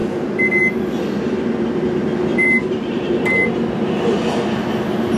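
Built-in microwave oven running with a steady hum, its keypad beeping three short times in the first four seconds.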